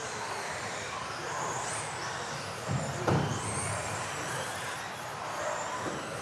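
Several electric RC off-road buggies racing on a sports-hall floor, their motors whining and gliding up and down in pitch as they accelerate and brake, echoing in the hall. A loud thump comes about three seconds in.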